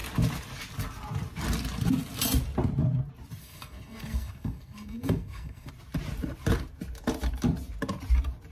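Household handling noises: scattered knocks, taps and rustling as grocery packages are handled and put away.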